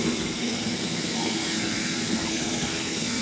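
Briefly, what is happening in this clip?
Steady machinery noise of a working milking parlor: a constant hiss with a faint low hum.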